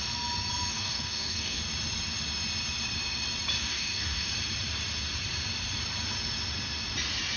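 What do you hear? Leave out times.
Loaded coal hopper cars rolling past on a curve: a steady rumble of steel wheels on rail, with a continuous high-pitched squeal from the wheels on the curving track.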